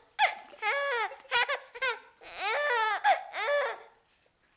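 Baby vocalizing: a run of about half a dozen high-pitched squeals and coos, each rising and falling in pitch, stopping a little after three and a half seconds in.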